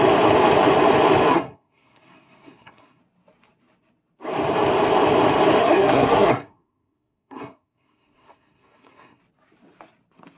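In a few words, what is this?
sewing machine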